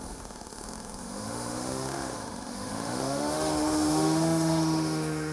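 Radio-controlled model Zero fighter's engine and propeller on the take-off run: the pitch dips and comes back up about halfway through, then climbs to a steady high tone, loudest as the plane lifts off near the end.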